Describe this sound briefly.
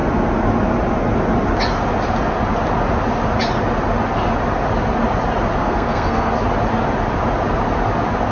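Steady cabin noise of an Airbus A350 airliner at cruise: a constant, even rush of airflow and engine noise heard inside the cabin, with a few faint light clicks.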